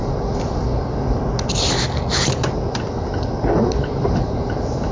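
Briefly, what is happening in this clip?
Outdoor city ambience on a snowy day.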